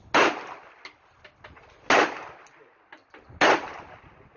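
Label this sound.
pistol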